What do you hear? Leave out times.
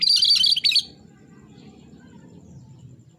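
Cucak Kerinci (cream-striped bulbul) calling.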